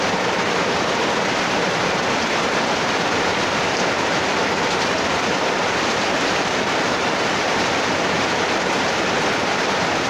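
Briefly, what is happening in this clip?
Steady rain falling outside, an even hiss without breaks.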